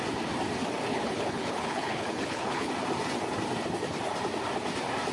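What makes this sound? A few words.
train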